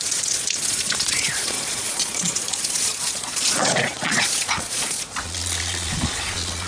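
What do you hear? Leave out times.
Two small dogs, a terrier puppy and a larger tan dog, play-wrestling on grass: scuffling and rustling.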